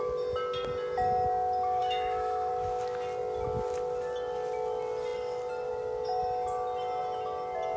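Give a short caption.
Large tuned tubular wind chimes (Corinthian Bells and Bells of Vienna) ringing in the breeze. The tubes are struck again and again, and their tones overlap into continuous layered ringing over a deep tone that holds steady throughout.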